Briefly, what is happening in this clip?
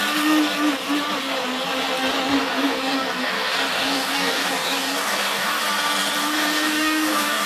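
Handheld electric immersion blender running steadily with a motor whine as its blade churns pancake batter in a stainless steel bowl.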